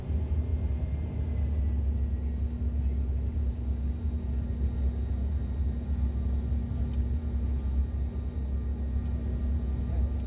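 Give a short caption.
Jet airliner cabin noise on final approach with flaps extended: a steady low drone of engines and airflow.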